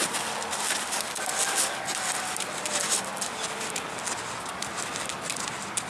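Friesian mare walking on a sand arena: soft, irregular hoof steps with small sharp clicks.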